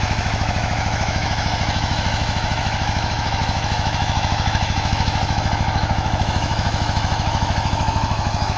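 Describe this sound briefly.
Two-wheel walking-tractor power tiller's single-cylinder diesel engine running steadily under load with a fast, even beat while its rotary tiller works the soil.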